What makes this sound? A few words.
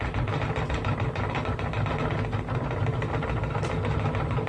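spinning wheel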